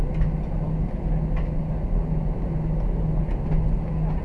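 Airbus A321 cabin noise while taxiing after landing: a steady low rumble with a droning hum underneath.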